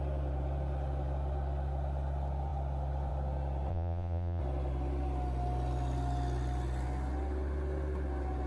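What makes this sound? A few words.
skid steer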